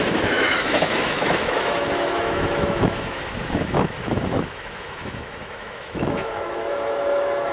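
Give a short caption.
New Jersey Transit GP40PH-2B locomotive 4213's air horn held as one long blast through the crossing.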